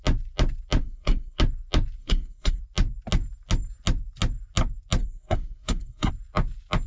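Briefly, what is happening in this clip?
Hammer driving nails into wooden boards.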